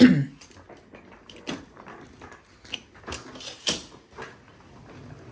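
Handling noise and movement in a small carpeted hotel room: a loud thump right at the start, then scattered clicks and knocks, the sharpest about three and a half seconds in.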